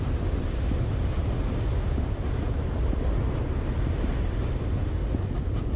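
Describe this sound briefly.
Steady low rumble of surf breaking on the beach, mixed with air buffeting the microphone.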